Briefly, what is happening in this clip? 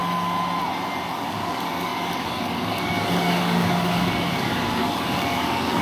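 Live rock band and stadium crowd, recorded from the audience.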